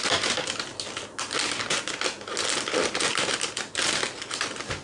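Thin plastic cereal bag crinkling irregularly as it is handled and cut open with scissors, with many short sharp crackles.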